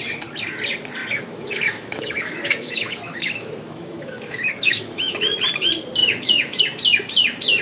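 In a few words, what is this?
budgerigar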